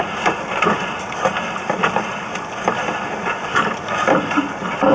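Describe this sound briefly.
Irregular knocks, clicks and rattles of a sewer inspection camera's push cable being worked back and forth through the cleanout, over a faint steady hum.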